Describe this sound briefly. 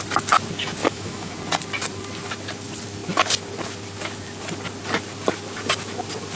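Soft, irregular taps and pats as clumps of vegan sausage filling are pressed down along a strip of rough puff pastry on a wooden board, with a faint steady hum underneath.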